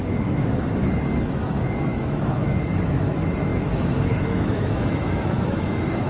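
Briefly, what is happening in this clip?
Traxxas TRX-4 RC crawler driving, its Hobbywing Fusion brushless motor and geartrain giving a high whine that rises in pitch as it speeds up, over a steady rumble.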